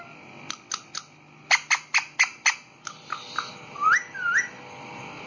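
Rose-ringed parakeets calling: a whistled note falling away at the start, then a string of short, sharp, shrill calls, several in quick succession, and two rising whistled notes a little after four seconds in.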